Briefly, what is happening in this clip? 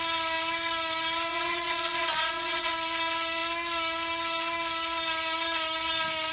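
Small handheld rotary grinder with a 7/32-inch grinding stone whining steadily as it sharpens the cutters of a chainsaw chain.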